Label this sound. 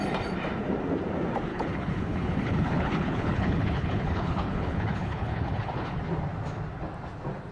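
steam train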